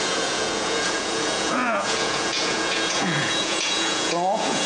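The crankshaft of an Audi EA888 2.0 TFSI engine being lifted out of the upturned cylinder block: metal scraping and rubbing, with a few sharp knocks.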